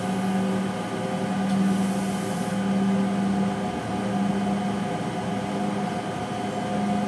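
Electric train running, heard inside the driver's cab: a steady low hum with several droning tones, the lowest swelling and easing off every second or so.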